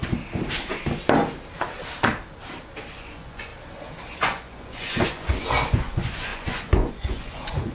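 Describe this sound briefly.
Thin rolling pin rolling and knocking on a floured wooden worktable as dough is rolled out into flat rounds, giving an irregular run of wooden clacks and taps.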